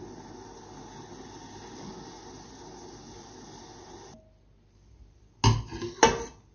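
White mulled wine with cinnamon sticks boiling hard in a stainless steel saucepan, a steady hiss that stops about four seconds in. Near the end a metal ladle clinks twice against the pan, about half a second apart, as it scoops the wine.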